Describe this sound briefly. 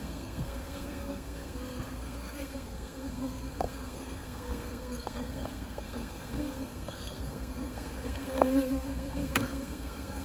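Honey bees from an open hive buzzing in a steady low hum.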